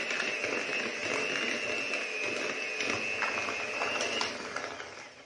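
Electric hand mixer running steadily with a high whine, its beaters churning thick butter-cake batter in a plastic bowl, with a few light clicks. It is switched off about four and a half seconds in and winds down.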